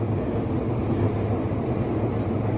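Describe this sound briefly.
Yokohama Municipal Subway 3000R train running, heard inside the passenger car: a steady rumble of wheels on rails and car body noise.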